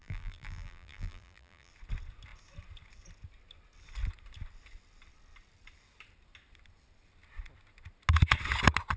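Trials mountain bike tyres thudding onto plywood boxes as the rider hops and balances, with light clicks and scuffs between the landings. Near the end, a loud burst of rubbing and knocking right at the microphone.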